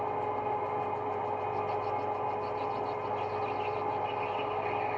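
Metal lathe running with a steady hum as its tool turns down a brass bar, taking off a little more material to clean up a flaw in the blank. A fainter, higher cutting sound comes in about one and a half seconds in and fades near the end.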